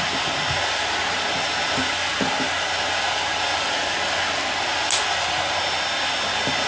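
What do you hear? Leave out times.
Small Lego plastic pieces pressed together by hand.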